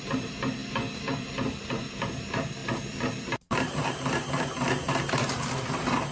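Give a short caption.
Electric meat grinder running: the motor hums steadily while the auger turns with a fast, rattling knock as a white ball tumbles in the metal feed throat and is ground down.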